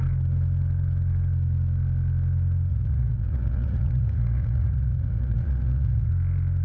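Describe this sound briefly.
A vehicle's engine running steadily at an unchanging pitch, a constant low drone.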